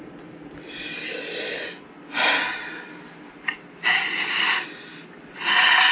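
A person breathing out audibly four times, close to the microphone. The last two breaths are the loudest, with a small click between them.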